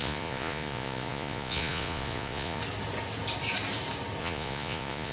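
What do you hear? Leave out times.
Battered pieces deep-frying in oil in a wok, under a steady low hum, with occasional clinks of a metal mesh strainer and ladle against the wok.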